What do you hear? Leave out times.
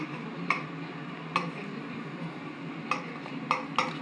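Metal knife and fork cutting through a crispy deep dish pizza crust in a foil pan: irregular sharp clicks and scrapes of the cutlery against the pan, over a low steady hum.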